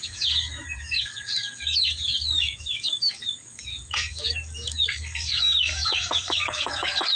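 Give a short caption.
Native chickens foraging: chicks peep rapidly and almost without pause.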